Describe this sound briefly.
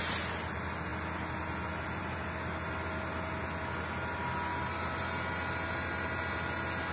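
Heavy diesel engines of a Caterpillar 320 tracked excavator and a hook-lift truck running steadily.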